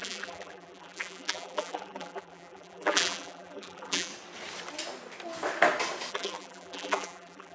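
Scattered rustles, clicks and knocks of people shifting about and handling things close to the microphone, with brief snatches of low talk.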